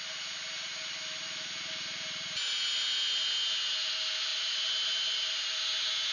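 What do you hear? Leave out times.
Power grinder grinding steel in two runs.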